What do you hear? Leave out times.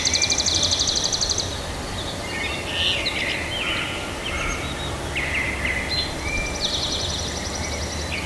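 Wild songbirds singing and calling: repeated fast trills and short chirps, several birds overlapping.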